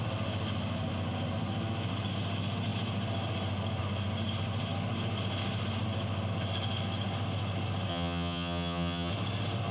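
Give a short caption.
Self-propelled forage harvester running steadily while it cuts and chops tall green grass. The sound is a deep, even engine hum with a hiss-like rush above it from the cutting and blowing.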